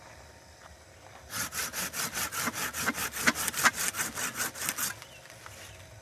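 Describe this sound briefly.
Hand pruning saw cutting through a stem of a potted mango tree.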